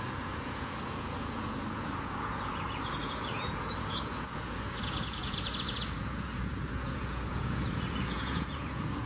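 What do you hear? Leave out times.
Lined seedeater (bigodinho) singing.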